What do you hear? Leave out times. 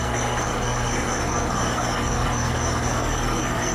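Insect chirping.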